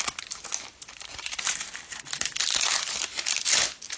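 Crinkling and rustling of a trading-card booster pack's foil wrapper and the cards inside being handled, in irregular bursts, loudest near the end.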